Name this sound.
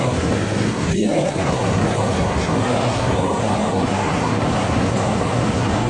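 floodwater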